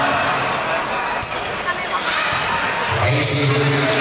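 Volleyball being hit during a rally in a large indoor hall: a few sharp thumps of ball on hands and arms over a general crowd din. Loud, sustained crowd voices swell up again near the end.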